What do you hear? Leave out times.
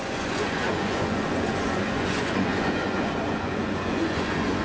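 Mixed freight cars (lumber centerbeam flats, a boxcar, gondolas) passing close by at speed.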